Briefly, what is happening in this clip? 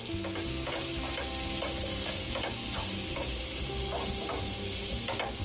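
Wooden spatula stirring spiced potato cubes in a non-stick frying pan: irregular light scrapes and taps against the pan over the steady sizzle of the potatoes frying on a low flame.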